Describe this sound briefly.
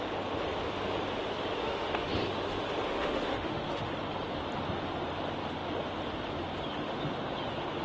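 River current rushing steadily, an even noise of fast-flowing water.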